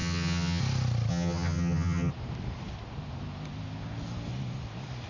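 BMW R1200GS boxer-twin engine running under throttle as the bike rides over a dirt track close by. About two seconds in, the sound drops sharply in level and the engine is heard further off, running steadily.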